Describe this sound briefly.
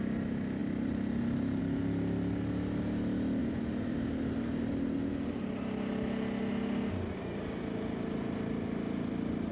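Motorcycle engine running steadily at motorway cruising speed, under a constant rush of wind and road noise.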